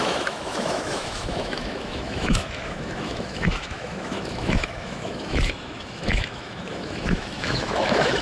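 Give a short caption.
Steady rush of river water close by, with some wind on the microphone.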